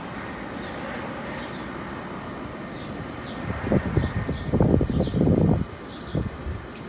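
CRJ700-series regional jet on landing approach, its turbofans making a steady rushing noise. About halfway through comes a louder, irregular rumble lasting about two seconds.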